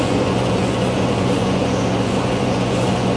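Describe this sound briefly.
Steady mechanical hum with a low drone that holds level throughout.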